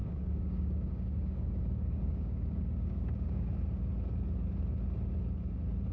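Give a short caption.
Twin six-cylinder Continental piston engines of a Cessna 310D running steadily at low power, heard from inside the cockpit as a loud, even drone with a deep pulsing rumble.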